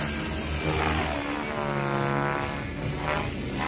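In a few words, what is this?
RC helicopter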